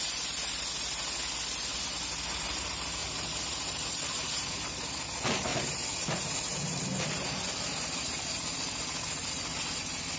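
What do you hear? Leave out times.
Single-cylinder stationary diesel engine running steadily, driving a homemade bandsaw mill as its blade rips a teak log lengthwise.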